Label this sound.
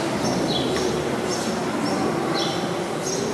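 bird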